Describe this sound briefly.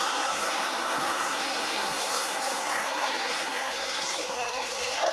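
Vacuum cleaner running steadily while a car's interior is vacuumed, a constant whooshing hum with a steady tone through it.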